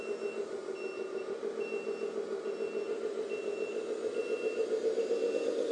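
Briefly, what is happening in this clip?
An RC truck's onboard sound module playing a diesel engine running with a reversing beeper while the model backs up.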